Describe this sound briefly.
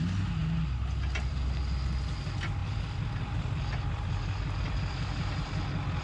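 Lifted Ford F-450 pickup's engine running as the truck crawls slowly over a rocky trail.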